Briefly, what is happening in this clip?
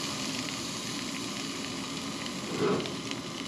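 Bagel halves sizzling in a hot skillet on a propane camp stove, a steady frying hiss. A few sharp knocks and clinks come from metal tongs against the pan as the halves are turned.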